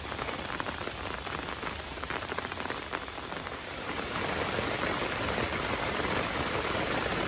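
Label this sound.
rain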